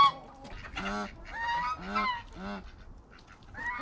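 Chickens squawking and calling. A loud squawk comes right at the start, then a string of short calls that rise and fall in pitch, and more calls near the end.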